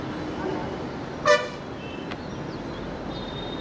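A single short, loud vehicle horn toot about one and a half seconds in, over a steady rushing background noise.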